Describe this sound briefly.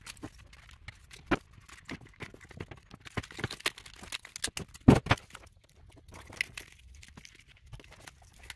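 A battery contactor block's plastic housing and wiring being handled: irregular clicks, rattles and rustling.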